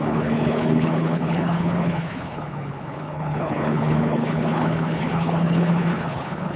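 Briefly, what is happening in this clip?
Kenworth T604 tow truck's diesel engine, heard through 7-inch straight stacks, pulling up through the gears.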